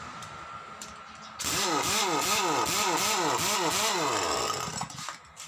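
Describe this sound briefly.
Heavy-duty 1-inch pneumatic impact wrench running free.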